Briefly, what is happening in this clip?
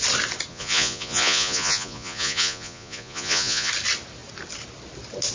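Glossy slime being scooped, stretched, folded and squeezed by hand, making irregular sticky clicks and crackles as it pulls apart and presses together.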